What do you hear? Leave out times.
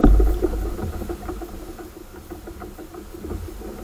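Water sloshing and lapping against a sit-on-top fishing kayak's hull, with a few hollow knocks and thumps against the boat.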